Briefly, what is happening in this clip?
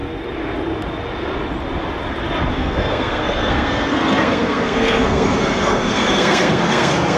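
Jet airliner engines at takeoff power as the plane climbs out.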